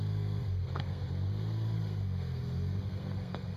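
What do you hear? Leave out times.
1987 Mazda RX-7's two-rotor rotary engine running under way, its note rising and falling several times as the throttle is worked.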